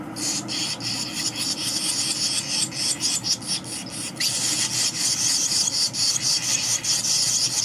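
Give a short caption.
Thirteen-day-old barn swallow nestlings begging with a fast, high, rasping chatter as a parent arrives to feed them.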